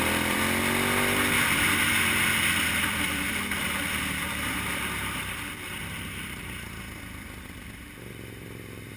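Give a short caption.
KTM SM-T motorcycle's V-twin engine under way, its pitch rising under acceleration and falling as the throttle eases off, several times.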